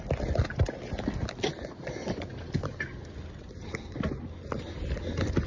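Mountain bike riding over a rough dirt singletrack: tyres rolling on dirt and roots, with irregular rattles and knocks from the bike as it goes over bumps. The sharpest knock comes about half a second in.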